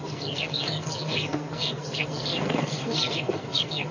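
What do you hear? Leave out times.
Many small songbirds chirping and twittering in a dense, rapid chatter throughout, over a steady low hum.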